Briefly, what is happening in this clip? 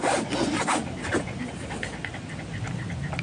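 Someone eating stir-fried noodles with chopsticks.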